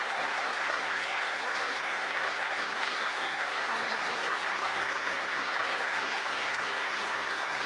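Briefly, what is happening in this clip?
Steady applause from a crowd of spectators clapping.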